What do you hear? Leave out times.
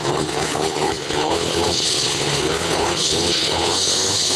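Tabata backpack brush cutter running at high speed, its 2.4 mm nylon line cutting through grass and weeds.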